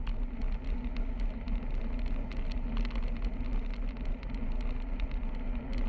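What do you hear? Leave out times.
Steady wind rumble and road noise from riding a bicycle.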